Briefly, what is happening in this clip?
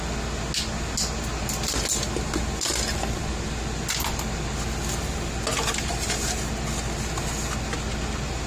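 Hand tools and parts handled on a wooden workbench: scattered sharp clicks and clacks as needle-nose pliers and solder are set down and a fence-charger circuit board and its plastic case are picked up.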